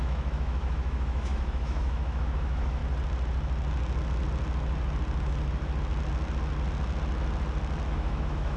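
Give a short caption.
Semi-truck diesel engine running steadily at low revs, heard from outside the cab.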